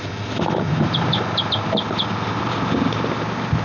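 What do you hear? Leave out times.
Leafy cut branches being gathered and loaded by hand: scattered knocks, crackles and rustles.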